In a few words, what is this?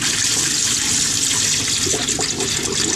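pouring liquid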